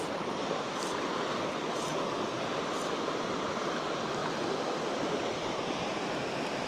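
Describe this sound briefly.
Steady rushing of river water over a small waterfall, an even, unbroken hiss.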